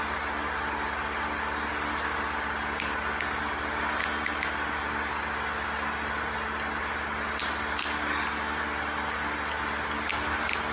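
Steady hum and hiss of an electric fan running in a small room, with a scattering of small sharp clicks in three short clusters.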